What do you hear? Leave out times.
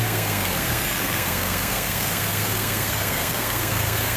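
Loud, steady rush of a flood-swollen, muddy waterfall crashing down onto a roadway.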